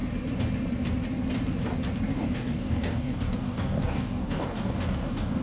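Hyundai crawler excavator's diesel engine running steadily under load, with irregular knocks and clatter throughout.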